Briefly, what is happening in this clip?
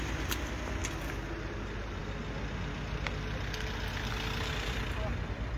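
Steady street traffic noise with indistinct voices in the background.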